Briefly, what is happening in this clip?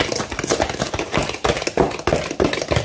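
Wire whisk beating butter, brown sugar and eggs by hand in a stainless steel bowl, creaming the mixture: a fast, steady run of clicking, scraping strokes against the metal.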